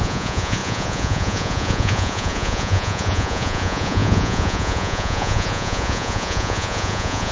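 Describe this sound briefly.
Steady light rain falling, with low thunder rumbling underneath that comes and goes.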